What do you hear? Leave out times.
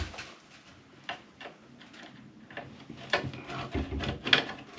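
Handling noise at a metal-cased ceiling light fitting being worked loose by hand.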